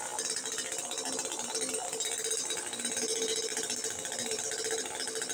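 Small two-stroke NW258 chainsaw running steadily with a fast rattling pulse, held against a tree trunk.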